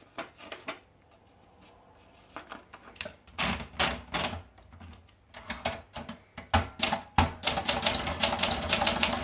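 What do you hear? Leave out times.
Olympia SF Deluxe manual portable typewriter being typed on: rapid runs of sharp keystroke clacks as typebars strike the platen.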